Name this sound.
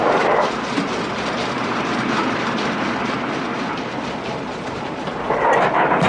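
machine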